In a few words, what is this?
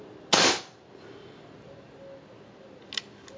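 air rifle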